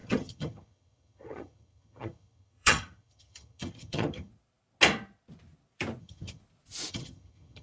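Wooden knocks and thuds from a wooden box-bed unit being handled and taken apart, a string of separate blows with two sharp loud knocks about two and a half and four and a half seconds in.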